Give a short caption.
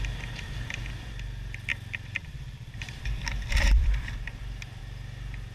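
Snowmobile engine running steadily while riding a snow trail, heard from the machine itself.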